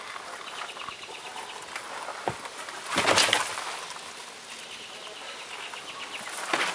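A plastic trash can and its lid being handled, rustling and clattering, loudest about three and a half seconds in, with smaller knocks near the end. Birds chirp faintly in the background.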